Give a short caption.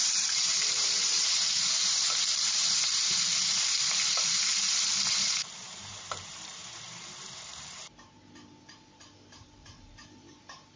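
Pumpkin and eggplant pieces sizzling as they fry in a pan.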